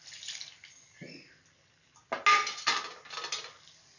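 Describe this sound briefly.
Metal ladle scraping and clanking against an aluminium kadai as chopped goat intestine is stirred and fried.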